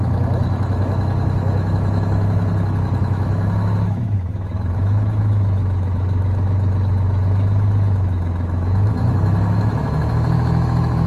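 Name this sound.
truck engine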